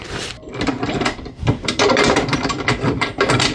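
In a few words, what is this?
pressure pot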